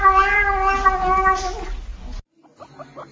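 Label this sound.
cat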